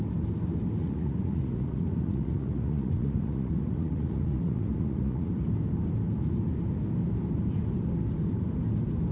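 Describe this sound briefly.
Steady airliner cabin noise, the engine and airflow rumble heard from inside the cabin, heavy in the low end, as the plane descends on approach to landing.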